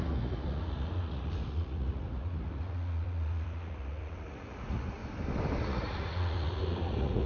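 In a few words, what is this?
snowplow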